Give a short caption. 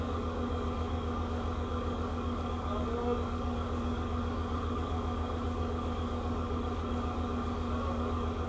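Steady drone of a ship's machinery: a constant low hum with several steady tones above it, unchanging throughout.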